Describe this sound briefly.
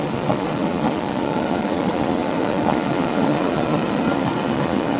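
Passenger train of single-deck coaches running past on the near track.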